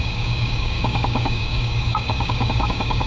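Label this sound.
tweezers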